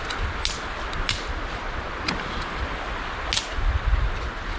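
Small split-kindling campfire crackling, with a handful of sharp, irregular snaps as the wood catches.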